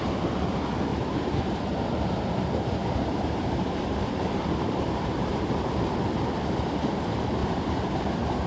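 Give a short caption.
Shallow creek water running steadily over the stream bed.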